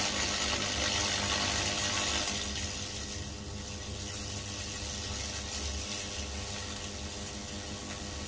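Fractal (Lichtenberg) burning on a wet cedar board: high-voltage current arcing through the wood makes a steady sizzling hiss over a constant electrical hum. The hiss softens about two and a half seconds in.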